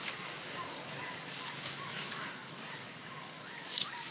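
A run of short, arched chirping animal calls, two or three a second, over a steady outdoor background hiss. A brief sharp crackle comes about four seconds in.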